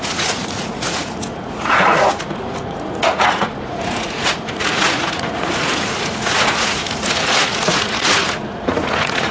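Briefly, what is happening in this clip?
Thin plastic bag and paper wrapping crinkling and rustling as they are handled, coming and going in irregular crackles.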